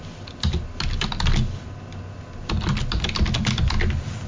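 Typing on a computer keyboard: a few keystrokes about a second in, then a quicker run of keystrokes in the second half.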